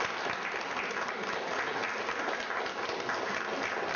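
Audience applauding: a roomful of people clapping in a dense, steady round.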